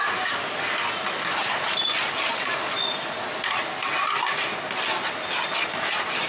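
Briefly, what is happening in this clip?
A long metal spatula stirring and scraping through a wet mix of onions, tomatoes and herbs in a large aluminium pot, with repeated scrapes and knocks of metal on metal.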